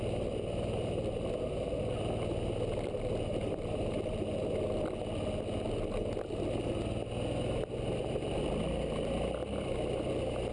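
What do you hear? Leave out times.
Suzuki V-Strom 650's 645 cc V-twin engine running as the motorcycle is ridden along a gravel trail, its pitch shifting now and then with throttle and gears. A few sharp clicks sound over it.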